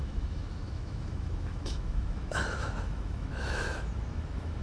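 A man's heavy breaths, two of them a second apart about halfway through, over a low steady background rumble.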